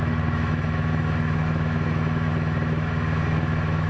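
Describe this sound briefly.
Piper PA-18 Super Cub's piston engine and propeller running steadily in flight, heard from inside the cockpit as a constant loud drone with airflow noise.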